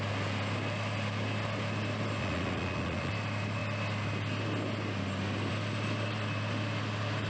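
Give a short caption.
John Deere 8800i self-propelled forage harvester working under load, chopping grass and blowing it out of its spout into a trailer. A steady, loud deep drone with a thin high whine over it.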